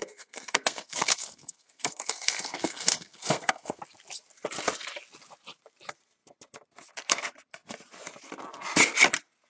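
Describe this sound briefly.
Plastic shrink-wrap being torn and crinkled off a cardboard box of trading cards, in irregular bursts, with sharp knocks as the box is handled.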